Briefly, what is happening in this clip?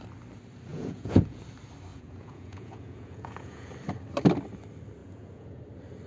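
A run of sharp plastic knocks and clunks as a car's interior fittings are handled: a padded seat panel is flipped and storage compartment lids are opened and shut.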